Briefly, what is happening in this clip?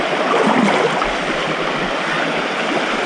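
Trout stream flowing over rocks: a steady rush of moving water.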